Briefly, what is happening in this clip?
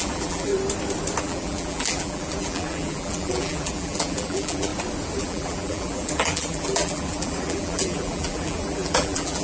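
Shredded dried scallops sizzling in oil in a pan while a plastic spatula stirs them, scraping and tapping against the pan.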